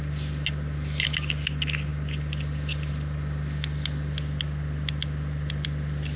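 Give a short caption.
Hands handling a headlamp and its elastic head strap.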